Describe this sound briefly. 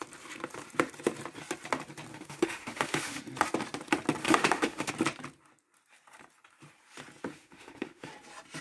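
Cardboard mailer envelope torn open by hand.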